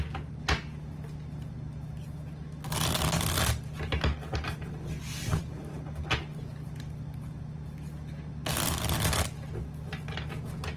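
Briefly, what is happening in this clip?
A deck of tarot cards being shuffled by hand.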